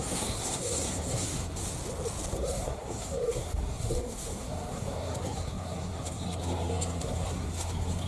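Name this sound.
footsteps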